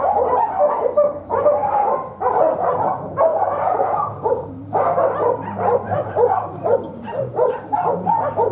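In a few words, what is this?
dog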